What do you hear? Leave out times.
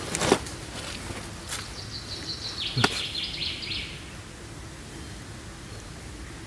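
A dog snuffling and shifting about on dry leaves and soil, with light scuffs and a few sharp clicks.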